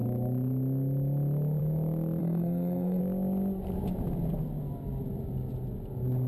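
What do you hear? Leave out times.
Ford Fiesta ST with the Mountune MR200 tune, its 2.0-litre four-cylinder engine heard from inside the cabin under hard acceleration. The engine note rises steadily in pitch, drops sharply at each gear change and climbs again.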